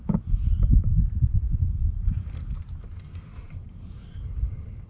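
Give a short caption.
Low rumbling handling and wind noise on the camera microphone, coming in uneven bursts.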